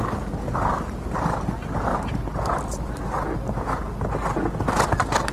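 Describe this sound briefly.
A show-jumping horse's hooves at the canter on sand arena footing: a steady rhythm of footfalls, each stride hitting the ground in turn, over a low outdoor rumble.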